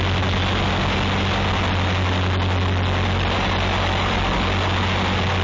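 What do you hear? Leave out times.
Align T-Rex 450 electric RC helicopter running steadily, its motor and spinning rotor making a loud, even low drone. It is heard right up close from a camera carried on the helicopter.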